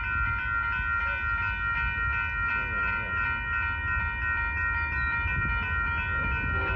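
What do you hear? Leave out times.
Railroad grade-crossing warning bell ringing steadily, a chiming tone that does not change, while the crossing gates are down and a train approaches.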